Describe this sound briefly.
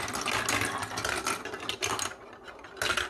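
Plastic balls rolling round plastic funnels and down block-built chutes of a marble run, rattling and clacking against the track and each other as they pile up at the bottom. A dense run of quick clicks with a few brief lulls.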